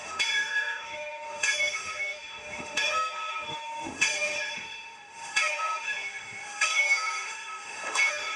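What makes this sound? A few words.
locomotive bell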